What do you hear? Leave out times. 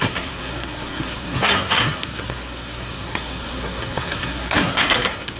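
Knocking on a wooden door in separate bursts of raps.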